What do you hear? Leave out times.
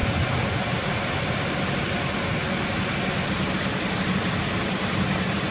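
Fire engine running, a steady low engine hum under a broad even noise.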